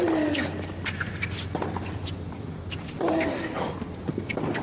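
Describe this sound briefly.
Tennis rally.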